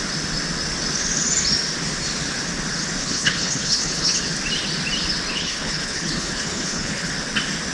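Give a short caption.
Birds chirping in short repeated trills and note series over a steady outdoor background hiss.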